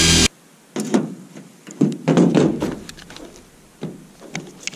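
Corded electric drill boring a 1/4-inch hole through sheet metal, cutting off about half a second in. Then a few scattered knocks and taps as the drill is moved to the next hole and its bit set against the metal.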